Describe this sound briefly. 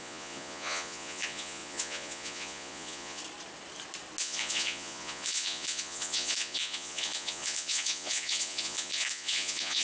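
Mustard seeds heating in hot coconut oil in a small pan, the oil sizzling faintly. A few scattered sharp pops come first.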